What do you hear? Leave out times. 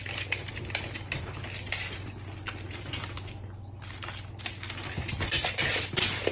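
A seven-week-old American hairless terrier puppy moving about and being handled: irregular small clicks, scratches and rustles.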